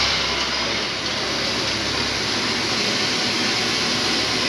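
Jalebi frying in a wide pan of hot oil: a steady, even sizzle, a little louder at the very start.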